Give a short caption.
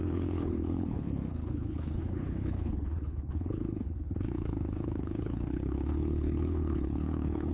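Dirt bike engine pulling under throttle, its pitch climbing and dropping again and again as the rider accelerates and backs off along a dirt track.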